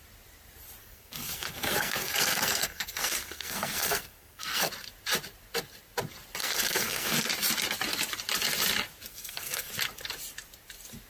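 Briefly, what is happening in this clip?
Clear plastic bag crinkling and rustling in several short bursts, with quiet stretches between, as patchouli incense sticks are handled and bagged by hand.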